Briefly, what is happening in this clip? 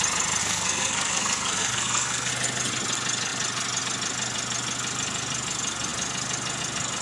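1959 Mercedes-Benz 190SL's 1.9-litre single-overhead-cam four-cylinder engine idling steadily.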